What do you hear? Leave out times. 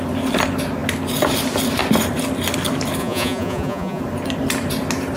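Rotary pizza cutter wheel rolling through a baked pizza crust on a wooden cutting board: faint cutting sounds with a few sharp, scattered clicks as the wheel presses down on the board.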